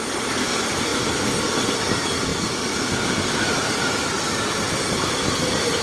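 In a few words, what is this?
freight train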